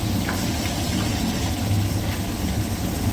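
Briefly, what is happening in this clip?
Marinated chicken pieces frying in hot oil in a kadhai: a steady sizzle as pieces are dropped in one by one.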